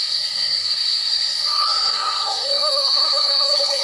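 A long, dog-like animal howl, one call of about three seconds starting a little under two seconds in, rising at first and then sagging slowly in pitch. Under it runs a steady high chirring of crickets.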